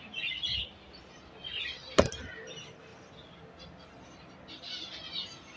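Zebra finches in an aviary colony chirping in short scattered bursts. One sharp knock comes a little after one and a half seconds in.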